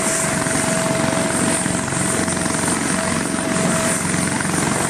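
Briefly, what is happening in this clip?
A Eurocopter Dauphin air ambulance helicopter idles on its landing pad with its turbines running and its rotor turning.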